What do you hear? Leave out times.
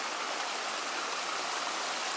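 Small woodland stream rushing over rocks and a little cascade, a steady water noise.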